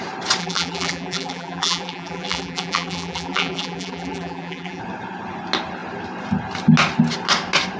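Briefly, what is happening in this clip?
A utensil mixing shredded cabbage in a ceramic plate: irregular clicks and scrapes against the plate over the rustle of the cabbage.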